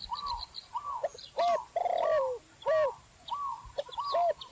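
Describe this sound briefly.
Mixed calls of spotted doves, red collared doves and zebra doves.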